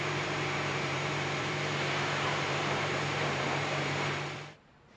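Lamborghini Murciélago LP670-4 SV's 6.5-litre V12 idling, a steady even drone with a rushing noise over it, which stops about four and a half seconds in.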